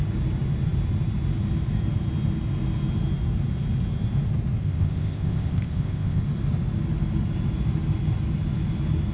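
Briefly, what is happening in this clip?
Steady low rumble inside a jet airliner's cabin during descent: engine and airflow noise heard from a window seat beside the engine, with a few faint, high, steady whines above it.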